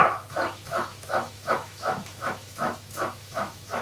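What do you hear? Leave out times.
Chef's knife chopping green garlic on a wooden cutting board.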